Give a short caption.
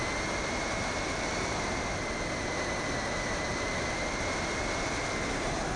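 Electric RC plane (Multiplex EasyStar) heard from on board in flight: the 2700 kV brushless motor and propeller whine, its pitch wavering slowly up and down, over heavy wind rush on the camera's microphone.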